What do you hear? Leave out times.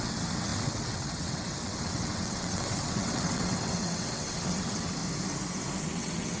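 Bell 407 helicopter running on the ground with its rotor turning: steady turbine whine over the engine and rotor noise.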